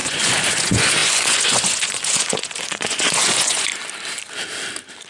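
Close-up wet chewing and mouth noises of a person eating a soft, wet mass, crackling and squelching against the phone's microphone. There is a sharp thump about half a second in, likely the phone being bumped or handled.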